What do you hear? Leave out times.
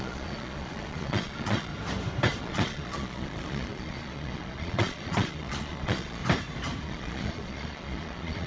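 Thameslink Class 700 electric multiple unit passing slowly along the platform.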